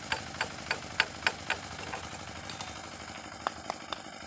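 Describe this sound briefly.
Stick arc welding on a steel railway rail.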